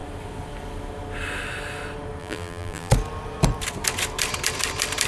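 Manual typewriter keys clacking in a quick, regular run that starts about four seconds in. Before it come a soft breath-like hiss and two dull knocks.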